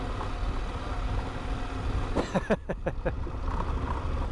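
KTM 890 Adventure parallel-twin engine running as the bike is ridden, under steady wind rumble on the camera microphone, with a brief sound of changing pitch about two and a half seconds in.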